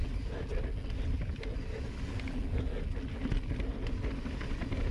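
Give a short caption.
Nukeproof Mega 290 enduro mountain bike descending a rough downhill trail: a continuous low rumble of wind and tyres, with constant rattles and knocks from the bike over rocks and roots.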